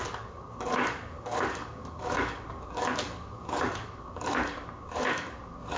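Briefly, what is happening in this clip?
Kitchen knife chopping celery stalks crosswise on a plastic cutting board.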